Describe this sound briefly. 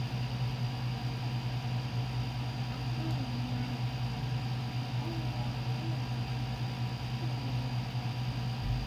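A steady low mechanical hum that does not change, with faint voices in the distance a few times.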